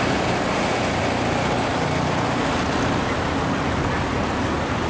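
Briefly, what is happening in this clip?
Light road traffic.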